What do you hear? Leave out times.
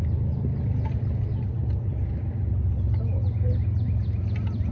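Steady low hum of a boat motor running.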